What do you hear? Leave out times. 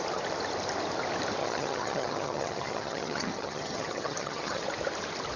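Small, shallow forest stream trickling over stones in a steady babble.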